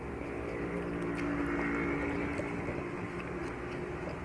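A motor vehicle's engine hum that swells for a couple of seconds and then fades, as if passing by, with a few faint clicks of eating by hand.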